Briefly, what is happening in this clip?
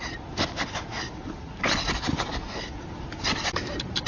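Metal hoe blade chopping into and scraping through loose, sandy soil in irregular crunching strokes, some louder than others.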